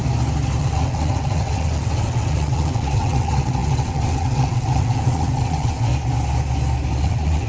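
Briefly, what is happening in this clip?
The 1969 Chevrolet Camaro's 383 stroker V8 idling steadily, a deep, even engine note with no revving.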